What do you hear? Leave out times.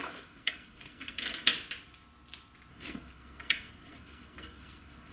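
Torque wrench and socket working the rear axle hub nut as it is tightened toward 150 lb-ft: scattered metallic clicks and clunks.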